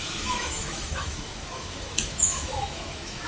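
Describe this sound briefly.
Computer mouse clicking faintly.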